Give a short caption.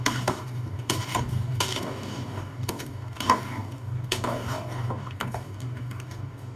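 A metal ladle stirring chunks of chicken curry in a large metal pot, knocking and scraping against the pot's sides in irregular clanks, over a steady low hum.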